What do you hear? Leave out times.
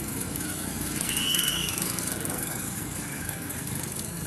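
Steady low engine rumble.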